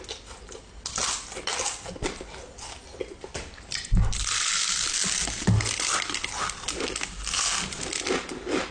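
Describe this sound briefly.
Close-miked popcorn being chewed and crunched, with many small crisp crackles.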